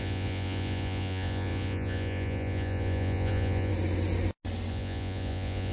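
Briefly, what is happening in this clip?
NJ Transit GP40PH-2B locomotive 4218's diesel engine running with a loud, steady low drone at close range; the uploader takes this engine for the cause of the breakdown, saying at times it sounded like it was going to explode.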